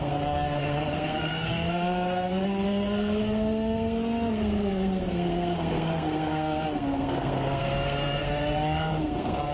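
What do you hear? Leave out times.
Racing kart engine heard from a camera mounted on the kart.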